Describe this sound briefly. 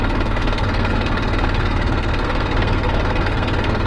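Diesel engines of farm tractors and a tipper truck running steadily, a continuous engine sound with no break.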